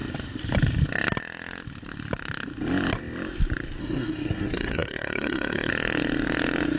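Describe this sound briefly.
A dirt bike's engine running under way, its pitch rising and falling with the throttle.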